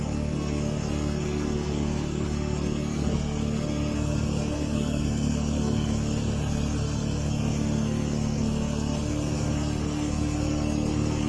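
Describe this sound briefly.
A motor vehicle's engine running steadily at cruising speed, heard from inside the open-sided passenger compartment, with a constant rush of road and air noise over the engine hum.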